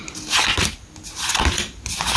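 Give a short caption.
Pokémon trading cards being handled.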